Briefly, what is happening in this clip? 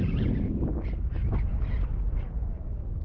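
Wind buffeting the microphone in a steady low rumble as a kayak drifts on open water, with short, brighter hisses now and then over it.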